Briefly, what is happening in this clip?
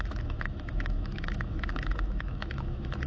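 Rain falling, many drops ticking irregularly on the camera and nearby surfaces over a steady low rumble.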